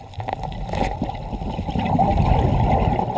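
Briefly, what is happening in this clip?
Scuba regulator breathing heard underwater.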